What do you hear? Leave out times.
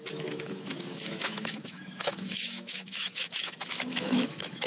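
Air impact wrench hammering bolts loose on an old motorcycle.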